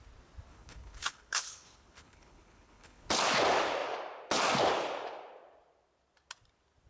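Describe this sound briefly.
AR-15 rifle fired in single shots.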